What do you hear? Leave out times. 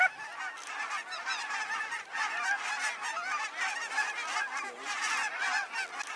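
A large flock of geese calling in flight overhead: many overlapping honks, without a break.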